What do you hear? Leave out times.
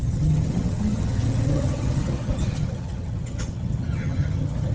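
1982 Chevy Blue Bird school bus's 366 V8 engine and road noise heard from the driver's seat while driving, with scattered rattles and clicks from the body.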